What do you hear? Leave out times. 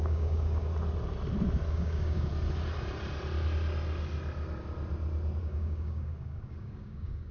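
Wind buffeting the microphone, a steady low rumble that comes and goes.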